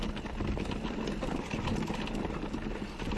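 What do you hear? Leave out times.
Mountain bike riding down a rocky singletrack: tyres crunching over loose stones and rock, with the bike rattling and knocking over the bumps.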